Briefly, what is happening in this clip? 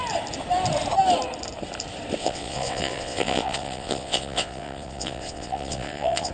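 Distant shouted calls of voices, too far off to make out words, repeating throughout.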